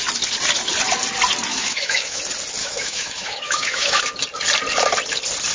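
Water from a garden hose splashing into a metal basin and over brake master cylinder parts held under the stream as they are rinsed, with a steady hiss of running water and small splashes throughout.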